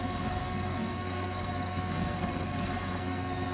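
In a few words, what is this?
concrete mixer truck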